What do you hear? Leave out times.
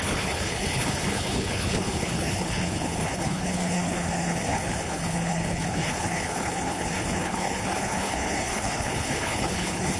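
Race car engine heard onboard from the open cockpit, with wind rush throughout.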